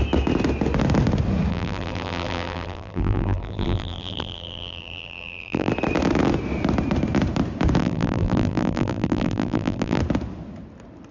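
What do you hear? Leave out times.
Aerial fireworks going off.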